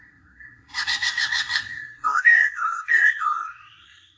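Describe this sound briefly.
A caged masked laughingthrush (poksay Hongkong) singing loudly: phrases of fast, repeated whistled notes broken by short pauses.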